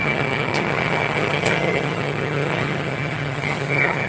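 Steady hum of passing road traffic. About three and a half seconds in, a run of short, high-pitched clinks starts.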